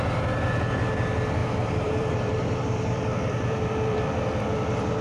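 CRRC Qishuyan (QSY) diesel-electric locomotive idling up close: a steady low diesel drone with a steady whine over it.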